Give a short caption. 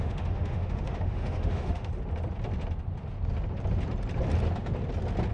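Wind buffeting the microphone and the steady low rumble of a vehicle driving along at speed, recorded from an open window.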